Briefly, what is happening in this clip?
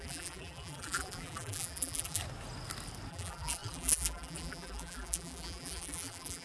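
Crisp shell of a fried giant water bug cracking and crunching as it is pulled apart and chewed, in sharp irregular crackles.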